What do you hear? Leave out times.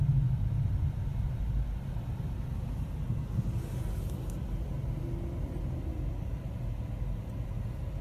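Car cabin noise.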